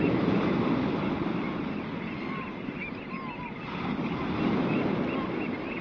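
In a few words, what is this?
wind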